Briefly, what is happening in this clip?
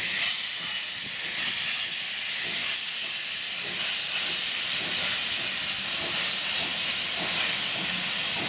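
Steady, loud steam hiss from the open cylinder drain cocks of the industrial 0-6-0 tank locomotive Nunlow as it moves slowly.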